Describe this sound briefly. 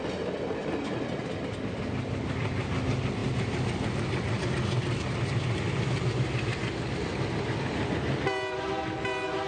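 Horn on vintage EMD diesel locomotives pulling a passenger train: two long blasts.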